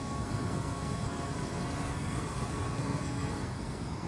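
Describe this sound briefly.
Cagiva Mito 125's single-cylinder two-stroke engine running steadily under way, over a dense low rush of wind and road noise.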